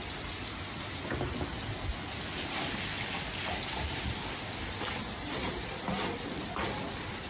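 Heavy rain falling on a hard, wet floor: a steady hiss, with a few short knocks scattered through it, the sharpest near the end.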